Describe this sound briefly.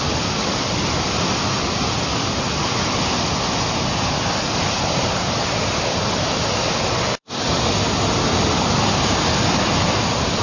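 Floodwater rushing through a dam's opened spillway shutters.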